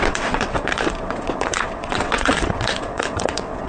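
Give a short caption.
Clear plastic film being peeled and torn off a moulded plastic toy tray: crinkling and crackling, with many sharp snaps and clicks in uneven bursts.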